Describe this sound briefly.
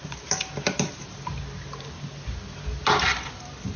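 Raw pork chops being handled in marinade in a stainless steel bowl: faint wet squishing as they are pressed and turned, with scattered light clicks and knocks against the bowl, a few louder than the rest.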